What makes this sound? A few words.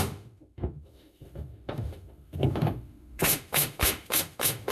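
nail gun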